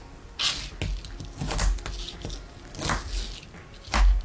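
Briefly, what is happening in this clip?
A kitchen knife chopping broccoli on a thin plastic cutting board laid on a countertop.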